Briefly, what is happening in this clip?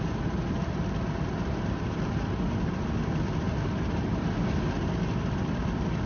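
Steady road noise and engine hum inside a car's cabin as it drives along a paved highway.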